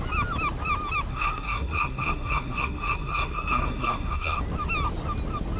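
Gulls calling: a fast, steady run of short, repeated calls, several a second, that thins out near the end, over a constant low rumble.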